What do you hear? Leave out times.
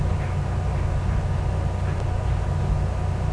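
Steady low hum of background noise.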